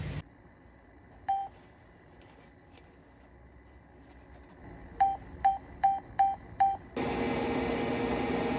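Bank ATM keypad beeping as buttons are pressed: one beep, then after a pause five quick beeps about two and a half a second. Right after them the machine starts a steady electric hum as it processes the withdrawal. Brief wind noise is heard at the very start.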